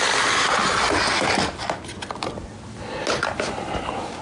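Small electric motors of a basswood robot kit whirring as its wooden spinner bar spins up and it drives across a wooden floor, the whir fading after about a second and a half. Then a few sharp wooden clacks, the loudest about three seconds in.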